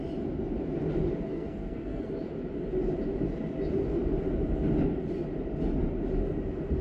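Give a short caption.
R160 New York City subway car running at speed through a tunnel, heard from inside the car: a steady rumble of wheels on rail, broken by occasional sharp clacks over rail joints.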